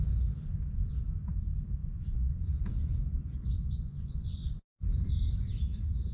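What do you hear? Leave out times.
Outdoor ambience of small birds chirping and trilling repeatedly over a steady low rumble.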